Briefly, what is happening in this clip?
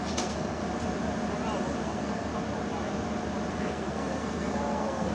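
Fire apparatus diesel engines running steadily, a constant drone with several steady tones in it.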